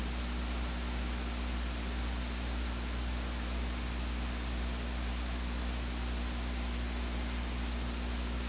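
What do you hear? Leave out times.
Steady low electrical hum with a ladder of evenly spaced overtones over an even hiss: the background noise of the recording setup, with no other events.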